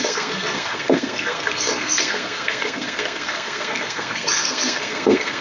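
Rock and root handling: two sharp knocks, one about a second in as a porous rock goes down on a terracotta pot, one near the end as the ficus's bare roots are pressed onto the rock. A steady hiss runs beneath.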